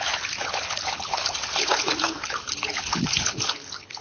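A hand swishes a toy motorbike through a bucket of muddy water. The water splashes and sloshes, with trickling and dripping.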